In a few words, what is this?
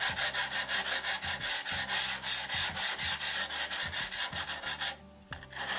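diamond file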